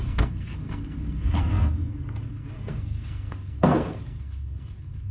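A house door being handled and passed through: a series of clicks and knocks from the latch and door, with one louder clunk about three and a half seconds in, over a steady low rumble.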